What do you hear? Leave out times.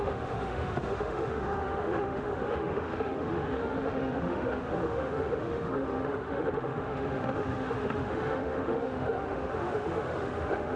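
Engines of several racing jet skis running hard out on the water, blending into one steady drone, with wind buffeting the microphone.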